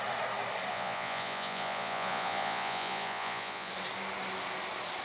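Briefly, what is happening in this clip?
EGO Power+ cordless string trimmer running steadily some way off, its line cutting through tall grass: a continuous whirring hiss with a faint motor hum underneath.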